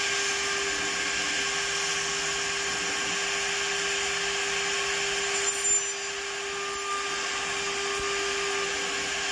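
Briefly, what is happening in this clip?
DMC2 CNC mill's spindle running with a steady whine while a chamfer mill cuts the edges of a 6061-T6 aluminium part. A higher cutting tone comes and goes several times as the tool engages the metal.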